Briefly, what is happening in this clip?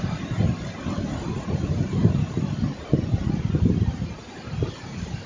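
Wind buffeting the phone's microphone in irregular low rumbling gusts.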